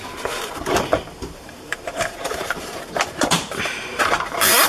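Plastic cable ties being pulled shut through a styrofoam plate: scattered clicks and handling noise, with a short zip of the tie's teeth through the catch about four and a half seconds in.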